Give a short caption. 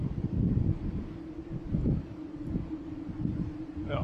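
Wind buffeting the phone's microphone in irregular gusts, a low rumbling noise.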